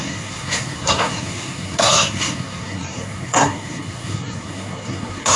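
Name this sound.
spatula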